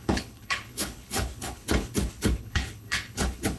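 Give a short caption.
Chef's knife chopping fresh dill on a plastic cutting board.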